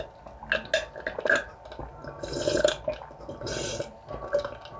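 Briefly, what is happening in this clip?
A person gulping juice from a glass: wet swallowing clicks.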